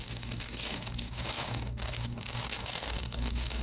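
Bubble wrap and plastic packaging crinkling and crackling as hands unwrap and handle a new replacement phone battery, with uneven louder crackles throughout.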